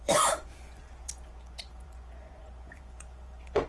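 A woman coughing twice, hard, about half a second apart, then a single short sound near the end.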